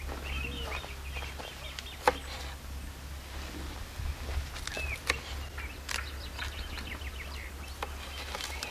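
Birds chirping now and then, with irregular sharp taps of a knife on a wooden cutting board as peppers are sliced, the loudest about two seconds in.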